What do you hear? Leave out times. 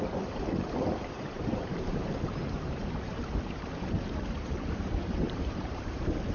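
Heavy rain falling steadily.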